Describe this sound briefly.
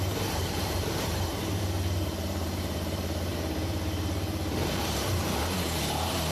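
Benelli BN125's single-cylinder 125 cc four-stroke engine idling steadily just after a restart, its idle adaptation completed.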